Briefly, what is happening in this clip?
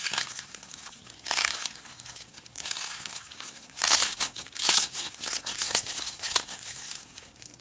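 Foam-bead slime (floam) being squeezed, stretched and pressed by hand, crackling in repeated bursts as the beads squish against each other.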